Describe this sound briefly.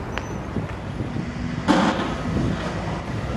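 Heritage electric tram running along its rails: a steady low rumble of wheels and motors that grows slowly louder, with wind on the microphone.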